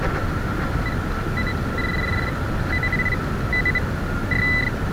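Handheld metal-detector pinpointer beeping on and off in short and longer pulses as it is moved around in a dug hole, signalling a buried metal target. A faint steady high tone sits underneath.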